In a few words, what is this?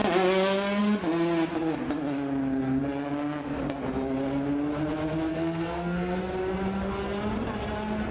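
race car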